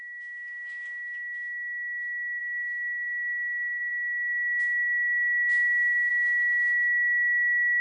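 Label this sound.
sine tone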